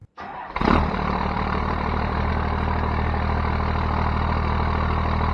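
A first-generation 12-valve Cummins diesel engine comes in sharply about a second in, then idles steadily.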